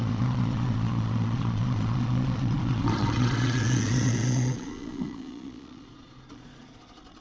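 Newly installed builder-grade garbage disposal running on its test run with water draining through it: a loud, steady motor hum, with extra rushing noise about two and a half seconds in. It is switched off about four and a half seconds in and winds down over the next few seconds.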